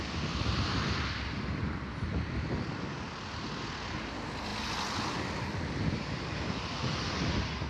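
Wind buffeting the microphone, with a rushing sound that swells and fades three times.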